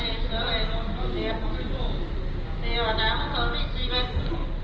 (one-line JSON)
{"title": "彰化客運彰化站, Changhua City - At the passenger terminal", "date": "2017-01-31 19:05:00", "description": "At the passenger terminal, Traffic sound, Station broadcasting", "latitude": "24.08", "longitude": "120.54", "altitude": "29", "timezone": "GMT+1"}